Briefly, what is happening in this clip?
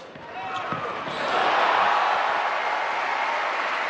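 Tennis point on an indoor court: a series of sharp tennis-ball bounces and racket hits with brief shoe squeaks.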